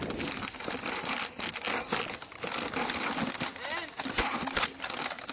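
Distant voices shouting over steady crackling and clicking handling noise, with two sharp knocks close together about four and a half seconds in.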